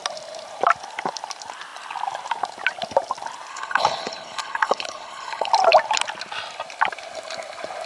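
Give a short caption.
Underwater sound heard through a camera housing.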